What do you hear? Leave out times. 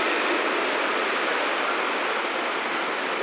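Heavy tropical rain pouring down steadily, a dense, even hiss of water.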